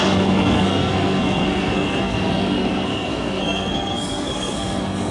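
CSR electric multiple unit running past along the platform: steady rail and wheel noise with a low hum, and a high thin wheel squeal for about two seconds near the end. It grows gradually quieter as the last car goes by.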